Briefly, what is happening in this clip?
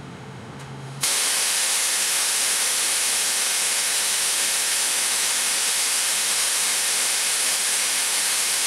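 Nitrous oxide at about 1,000 PSI discharging into the open air through a Nitrous Express Lightning 250 solenoid on a timed flow test.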